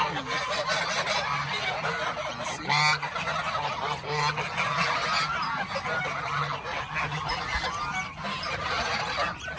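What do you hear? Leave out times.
A flock of domestic geese and goslings honking and calling without pause, many voices overlapping.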